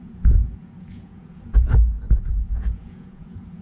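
Handling noise: a few dull thumps with small clicks, one about half a second in and a cluster around two seconds in, as the vape mod is gripped and moved in a gloved hand close to the microphone.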